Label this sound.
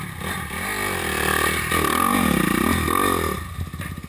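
motorcycle engine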